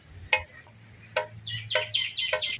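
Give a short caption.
A kitchen knife chopping a rope of poori dough into pieces on a stone slab.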